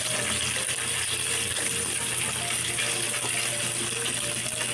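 Raw ground meat sizzling in hot oil in a non-stick frying pan, stirred and pushed with a wooden spatula, with a steady hiss and small scraping taps from the spatula on the pan.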